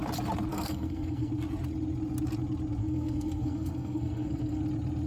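Boat engine idling with a steady low hum. A few light clicks in the first seconds come from metal tongs handling a blue crab in a plastic tub.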